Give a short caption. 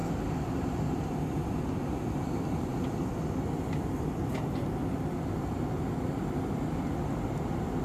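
A jet airliner in flight, heard from inside the cabin: a loud, steady, deep rumble of engine and airflow noise.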